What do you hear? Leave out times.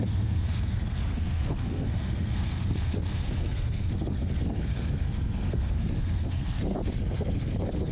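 Freight cars of a slow-moving BNSF manifest train rolling past, a steady low rumble of wheels on the rails with short irregular clicks and clatter, mixed with wind on the microphone.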